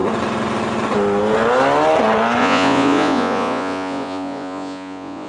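Motorcycle engine starts after a brief silence and revs up with a rising pitch, then runs at a near-steady pitch while gradually fading away.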